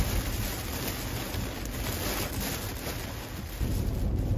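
Heavy rain beating on a car's windshield and roof, a steady hiss with a low rumble underneath.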